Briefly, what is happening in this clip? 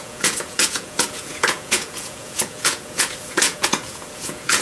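A tarot deck being shuffled overhand.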